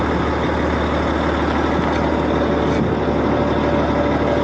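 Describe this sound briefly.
Volvo L220F wheel loader's diesel engine idling steadily, with a deep, even hum and a few light clicks over it.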